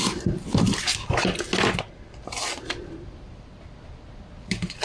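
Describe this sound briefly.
Paper and card being handled for scrapbooking: irregular bursts of crisp rustling, scraping and clicking, with short pauses between them.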